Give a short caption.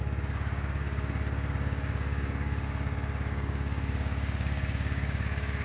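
Petrol-engine inflator fan running steadily, blowing cold air into a hot-air balloon envelope laid on the ground during cold inflation.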